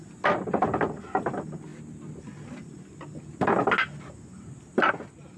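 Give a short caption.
Irregular knocks and clinks, seven or so sharp ones spread out, over a faint steady high tone.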